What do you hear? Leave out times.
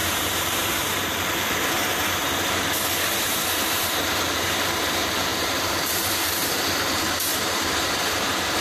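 Steady machine drone of a spray-painting setup.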